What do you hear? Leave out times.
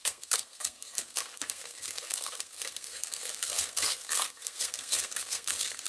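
Wire whisk beating eggs into melted butter and sugar in a plastic bowl.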